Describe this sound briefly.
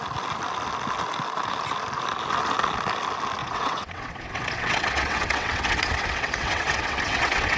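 Plastic toy steam locomotive pushed by hand along a rough concrete wall, its wheels and gears whirring and rattling. The whir swells and dips with the pushes.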